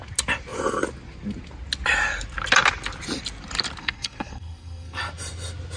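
Snail shells clicking and clattering as they are handled in a woven bamboo basket and on a plate, mixed with chewing; one sharper, louder clatter about two and a half seconds in.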